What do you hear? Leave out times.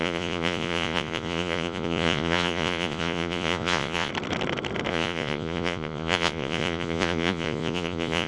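Wind rushing over the microphone of a cyclist riding fast downhill: a loud, steady rush with frequent crackles from buffeting.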